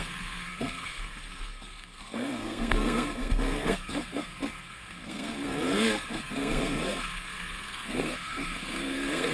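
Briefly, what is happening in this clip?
Dirt bike engine revving up and down again and again with the throttle, its pitch rising and falling over and over.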